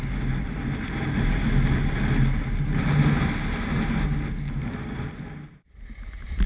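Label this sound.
wind noise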